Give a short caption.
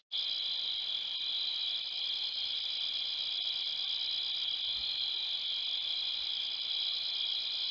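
Chorus of crickets trilling steadily at night, several high-pitched layers of continuous chirping.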